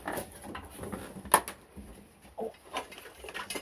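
Scattered sharp knocks and clicks of parts and clutter being handled and moved about, the loudest about one and a half seconds in, with a few more near the end.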